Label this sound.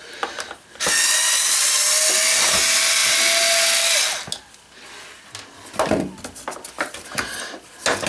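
power screwdriver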